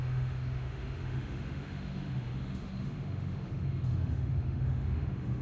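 A low, steady rumble with a few faint clicks.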